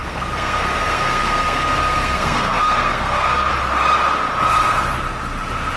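MAN AR-MAX1 axial/radial main air compressor running on its test bed: a loud, steady rushing noise with a steady high whine over it.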